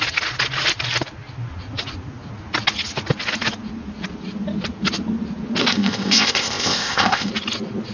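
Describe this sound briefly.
Hands handling paper and stencil pieces on a spray-paint artwork: rustling with scattered sharp clicks and taps.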